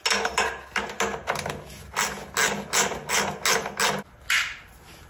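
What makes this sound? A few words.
ratchet wrench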